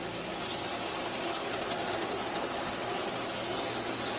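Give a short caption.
A live-steam garden-scale locomotive running with a train of passenger cars, giving a steady hiss and running noise of wheels on track.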